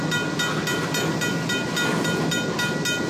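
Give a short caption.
A RACO mechanical crossing bell ringing in a rapid, steady rhythm while the crossing is occupied, over the rumble and clatter of freight hopper cars rolling past.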